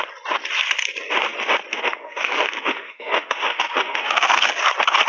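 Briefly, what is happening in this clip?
Crushed ice crunching as it is chewed in big mouthfuls, a dense, continuous crackle of many small cracks.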